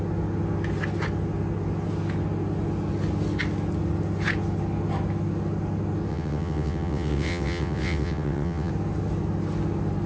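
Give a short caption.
Steady low electrical hum from an appliance, with scattered soft taps and scrapes of a kitchen knife on a plastic cutting board as raw salmon is sliced and handled.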